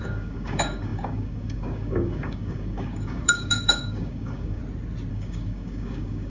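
A thin rod clinking against a small glass beaker while scooping sodium acetate powder: one ringing clink at the start, a lighter tap about half a second in, and a quick run of three clinks about three seconds in.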